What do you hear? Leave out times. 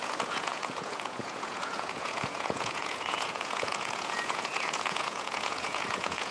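Steady rain falling on wet pavement.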